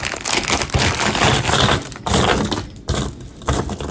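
Beaded necklaces, glass pearls among them, clicking and clattering together in irregular bursts as they are handled.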